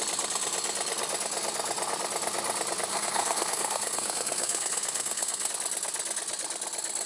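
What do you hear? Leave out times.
Jensen #50 model live-steam engine running steadily under steam, with a fast, even mechanical clatter that holds steady throughout.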